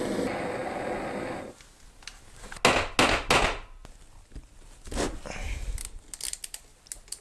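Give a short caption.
Sharp metallic knocks and clicks of hand tools working a stuck screw on the aluminium crankcase of a small pit bike engine, a dozen or more irregular strikes.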